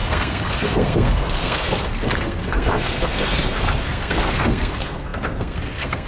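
Wind buffeting the microphone over water rushing past the hulls of a Nacra 15 sailing catamaran under way.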